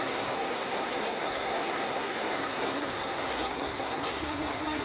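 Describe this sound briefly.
Drilling rig running as drill pipe is lowered in to make a connection: a loud, steady din of engines and machinery.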